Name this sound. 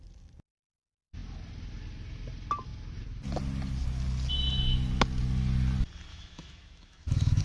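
zipper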